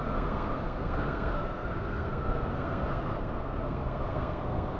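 BMW G310R's single-cylinder engine running steadily at a light cruise in sixth gear, just under 80 km/h, under a rush of wind noise with a steady high tone.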